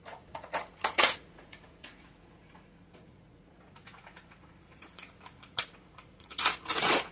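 Plastic packaging crinkling and clicking as a sour cream tub is handled: scattered short crackles, the sharpest about a second in, and a longer rustle near the end.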